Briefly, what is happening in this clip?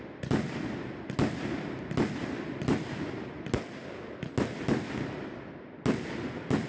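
A Vicious Dog 36-shot consumer fireworks cake firing in rapid succession.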